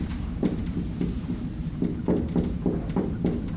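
Marker writing on a whiteboard: a series of short, soft, irregular taps and strokes as an equation is written.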